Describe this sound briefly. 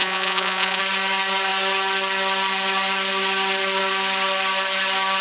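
T-Motor U13 100kV brushless motor spinning a 29-inch three-blade carbon propeller at full throttle on a 12S battery: a steady, even hum of stacked tones over a rush of air from the prop.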